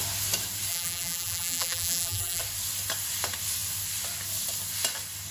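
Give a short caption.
Chopped tomatoes, onions and garlic sizzling in hot oil in a stainless steel wok, with a spatula scraping and clacking against the pan in sharp, irregular clicks as they are stirred.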